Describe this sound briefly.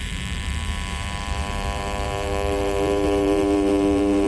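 A buzzy test tone played through the high-pass section of a Krohn-Hite 3202 analog filter while its cutoff knob is swept.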